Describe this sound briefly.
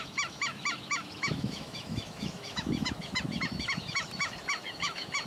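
Southern lapwings (teros) giving their harsh alarm call.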